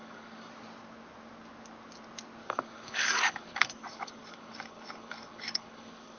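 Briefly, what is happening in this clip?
Metal tools and puller parts knocking and clinking against an aluminium motorcycle crankcase and the workbench while a crankshaft puller is set up to draw the crankshaft into the case. There are sharp knocks early.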